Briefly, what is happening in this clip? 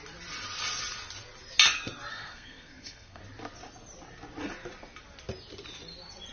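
A small plastic-bristled brush scrubbing the rusty inner rim of a motorcycle spoke wheel in short repeated strokes.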